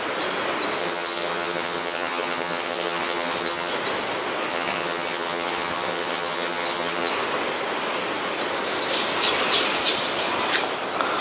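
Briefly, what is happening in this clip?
Outdoor ambience with small birds calling.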